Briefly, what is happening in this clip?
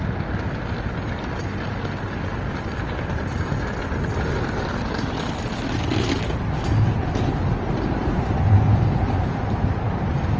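Steady low rumble of outdoor background noise.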